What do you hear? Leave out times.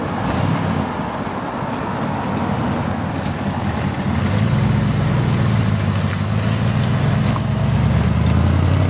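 Volkswagen Karmann Ghia's air-cooled flat-four accelerating away.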